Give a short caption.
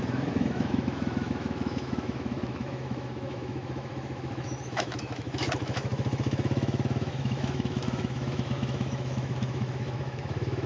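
Motorcycle engine running as the bike rides along.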